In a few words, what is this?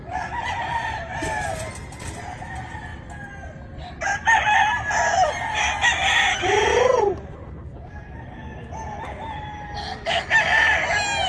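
rooster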